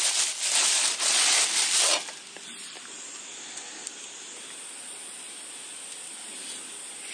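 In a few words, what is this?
plastic bag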